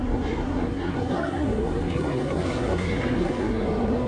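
Nemesis Reborn's inverted steel roller coaster train running along its track as a steady rumble, with people's voices over it. The sound drops out for an instant just after the start.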